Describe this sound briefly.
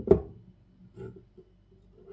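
Kitchen knife cutting an onion on a wooden cutting board.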